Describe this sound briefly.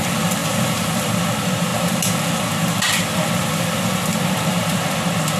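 Food sizzling in a wok over a gas burner, under a steady low hum.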